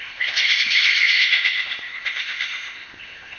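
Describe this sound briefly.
Oriental pied hornbill giving its loud, sharp cackling "kak-kak-kak" call. A brief drop to silence comes first.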